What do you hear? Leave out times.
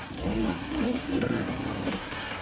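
Enduro dirt-bike engine revving up and down in repeated short bursts under load, as a rider works the bike over a rough obstacle.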